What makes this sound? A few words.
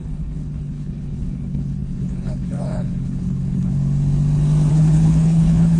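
car engine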